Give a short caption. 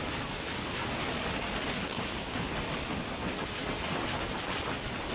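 Strong wind gusting, with heavy wind noise on the microphone.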